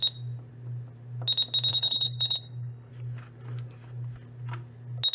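Radio Shack 12-250 weather radio beeping as its buttons are pressed. The beeps are short and high-pitched: two at the start, a quick run of about ten around two seconds in, and another quick run near the end. A low hum underneath stops about five seconds in.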